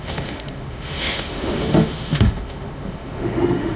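Hotel room drawers being handled: a soft sliding rustle, then a sharp knock about two and a half seconds in as one drawer is shut and another pulled open.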